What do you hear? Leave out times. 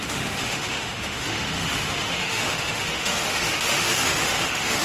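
Heavy rain pouring against an RV window, heard from inside.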